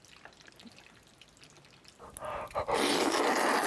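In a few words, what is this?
eating noodles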